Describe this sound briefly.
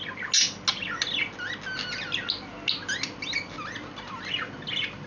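Budgerigars chattering in a courting pair: a warbling run of chirps and short, sharp squawks.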